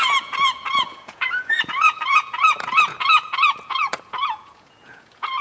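Geese honking in a rapid series of short calls, about three a second, with a brief pause near the end.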